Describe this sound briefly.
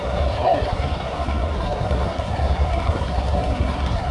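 British Rail Class 31 and Class 26 heritage diesel locomotives running at low revs: the Class 31 creeps in alongside the idling Class 26 with a steady low diesel rumble.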